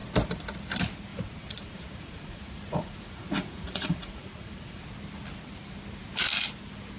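Light clicks and taps of plastic parts being handled as a small replacement speaker is set into an alarm panel's plastic housing, with a louder brief scrape near the end.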